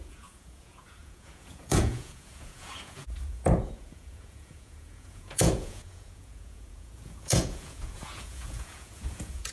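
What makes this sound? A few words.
dartboard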